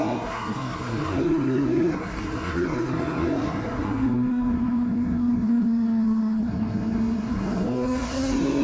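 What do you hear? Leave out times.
1000cc inline-four sportbike engine at track pace, revving up through upshifts on the straights and dropping in pitch as it slows for corners.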